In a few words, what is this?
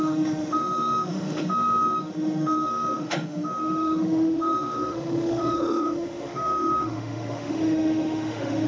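telehandler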